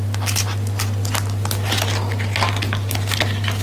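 Crinkling and rustling of polymer banknotes being handled and tucked into a ring-binder cash envelope, a quick run of small crisp rustles and clicks over a steady low hum.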